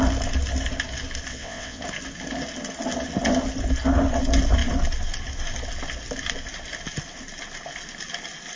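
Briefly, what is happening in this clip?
Underwater sound during a breath-hold spearfishing dive: a low rumble of water moving over the camera, with a faint crackle of clicks throughout.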